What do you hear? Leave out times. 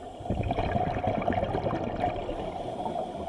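Scuba diver's exhaled air bubbling out of the regulator underwater, muffled through the camera's underwater housing. It comes in about five bubbling bursts, one per breath.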